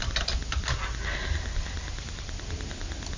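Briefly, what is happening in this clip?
Typing on a computer keyboard.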